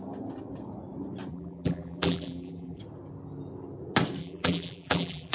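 Estwing hammer driving wire nails into the wooden panels of a speaker box: two blows, a short pause, then a steady run of five strikes about two a second.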